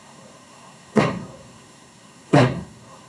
hit table
Hitting table with fist, moderate noise
moderate, ambient, noise, wooden, hitting-table